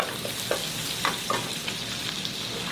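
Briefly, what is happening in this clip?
Vegetables sizzling in oil in an aluminium pot, stirred with a wooden spatula that knocks and scrapes against the metal now and then.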